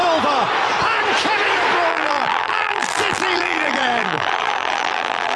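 Football stadium crowd roaring and cheering a goal, a dense steady roar with individual shouts falling in pitch over it and a few sharp knocks.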